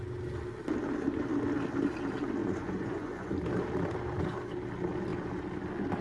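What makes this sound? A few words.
motor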